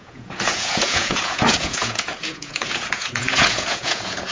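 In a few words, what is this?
book pages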